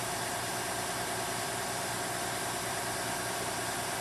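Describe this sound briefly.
The 12.7-litre six-cylinder Detroit Diesel of a 2004 Peterbilt 379 wrecker idling steadily, running the wrecker's hydraulics while the wheel-lift is raised.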